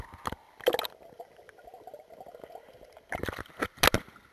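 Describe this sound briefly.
Pool water heard underwater through a submerged camera: murky gurgling and sloshing, broken several times by sharp knocks and splashes.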